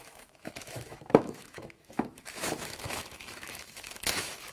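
Cardboard packaging and a plastic bag handled during unboxing: a few sharp knocks and scrapes as the unit and its cardboard insert come out of the box, then crinkling of the clear plastic bag wrapped around the device through the second half.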